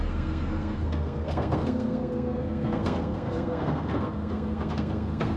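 Heavy excavator's diesel engine and hydraulics running steadily, with scattered clanks and crunches of sheet metal as its grapple works on a scrap car.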